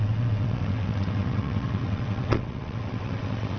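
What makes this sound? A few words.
pickup truck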